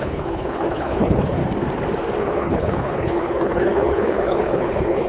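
Helicopter running nearby, a steady drone, with wind on the microphone.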